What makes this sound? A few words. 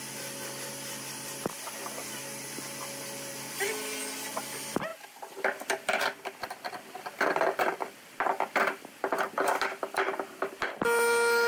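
jointer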